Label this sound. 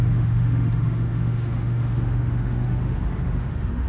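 vehicle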